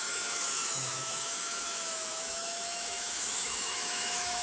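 Electric handheld paint spray gun running on mains power, a steady motor whine over the hiss of air and paint spraying.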